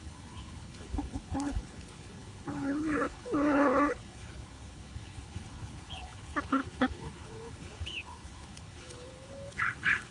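Domestic hens clucking and calling: two louder drawn-out calls about two to three and a half seconds in, then a few short clucks and a brief higher call near the end.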